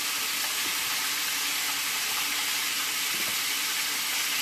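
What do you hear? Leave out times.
Floured buttermilk chicken deep-frying in a pot of oil: a steady sizzling hiss. A few faint taps of a fork against a plastic tub of flour.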